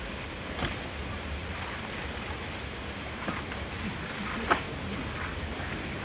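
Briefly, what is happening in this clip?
Still-camera shutters clicking at irregular intervals, some in quick pairs, over a steady low background noise.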